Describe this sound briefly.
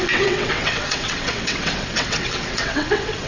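Typewriter keys struck one at a time in slow, irregular hunt-and-peck typing.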